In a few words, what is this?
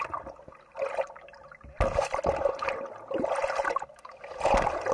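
water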